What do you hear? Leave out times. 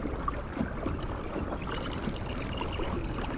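Small fishing boat moving on a lake, water sloshing and lapping against the hull.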